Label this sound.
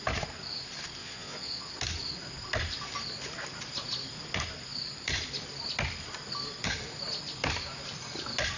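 tool strikes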